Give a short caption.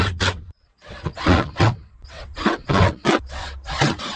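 Tool working wood.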